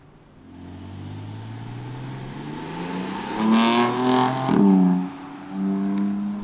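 BMW M4 Convertible's twin-turbo straight-six accelerating past. The engine note rises and grows louder, with a sharp crack about four and a half seconds in, then drops in pitch as the car goes by. Near the end it cuts suddenly to a steady low drone.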